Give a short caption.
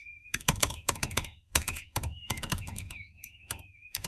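Typing on a computer keyboard.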